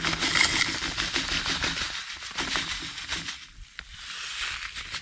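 Dry couscous and dried cranberries pouring from a plastic zip-top bag into a small metal camping pot, a dense patter of grains against the metal with the bag rustling. It thins out to scattered ticks in the last couple of seconds.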